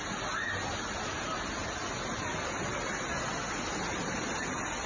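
Fast floodwater rushing through a street: a steady, loud rush of water.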